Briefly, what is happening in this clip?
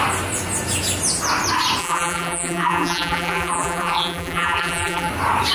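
Small songbirds chirping: irregular runs of short, high chirps, many sweeping downward, with fainter lower calls in between.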